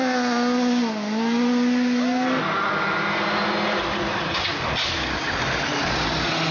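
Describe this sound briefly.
Rally car engines at full throttle on special stages, in passes cut together. First a Lada rally car's engine note swings up and down with throttle lifts and gear changes. After a cut, another rally car's engine climbs steadily in pitch as it accelerates.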